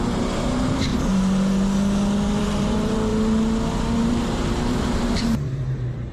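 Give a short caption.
Turbocharged Honda Civic engine accelerating at full throttle.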